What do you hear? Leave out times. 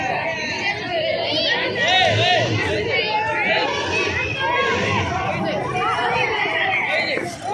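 Overlapping chatter of several voices talking at once, with no single clear speaker.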